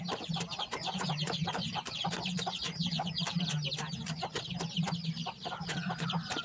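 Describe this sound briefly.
Machete chopping a banana-tree corm in an enamel basin.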